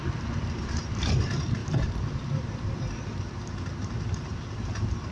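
Road and engine noise inside a moving car: a steady low rumble, with two louder thumps about one and a half seconds in.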